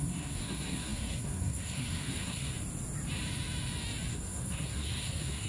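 Insects buzzing in regular pulses, each about a second long with short gaps between, over a steady low rumble.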